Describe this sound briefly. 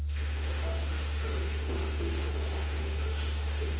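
Water running steadily from a tap in a small tiled bathroom while a person washes their face, over a steady low hum.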